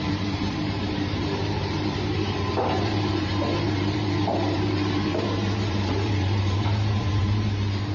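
A steady low mechanical hum with a few faint steady tones above it, with four soft knocks. The hum drops a little near the end.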